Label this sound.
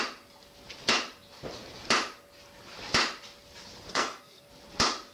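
hammer on anvil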